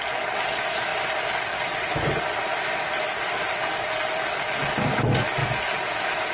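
Pot of chicken stew bubbling on the stove, a steady hiss of boiling, with two dull knocks of kitchen handling, a soft one about two seconds in and a louder one about five seconds in.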